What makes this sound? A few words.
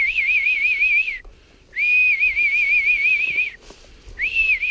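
whistling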